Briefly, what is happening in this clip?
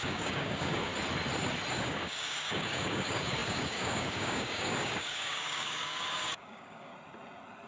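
Angle grinder with an abrasive disc grinding rust off a steel hoe blade, the low grinding sound surging and easing as the disc is pressed on and lifted.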